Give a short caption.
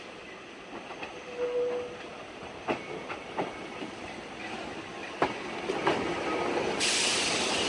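SEPTA Silverliner IV electric multiple-unit commuter train approaching and passing at close range, its wheels clicking over the rail joints and the rolling noise growing louder as it reaches the camera.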